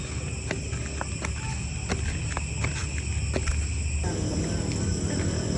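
Night insects chirring in a steady high trill, with sharp footstep slaps of flip-flops on concrete about every three-quarters of a second. About four seconds in, a low steady hum comes in underneath.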